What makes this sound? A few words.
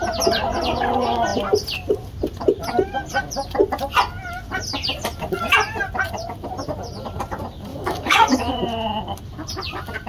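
chicken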